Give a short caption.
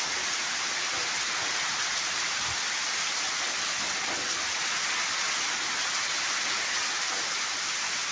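Heavy rain pouring down steadily onto the ground and trees.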